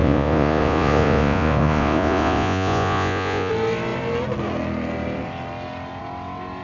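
Drag-racing cars accelerating hard down the strip. The engine note climbs, drops back at gear changes about two and four and a half seconds in, then grows steadier and quieter as the cars pull away.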